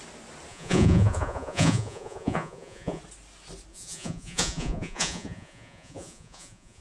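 Wooden wardrobe door knocking shut about half a second in, with a second sharp knock about a second later, then lighter clicks and bumps.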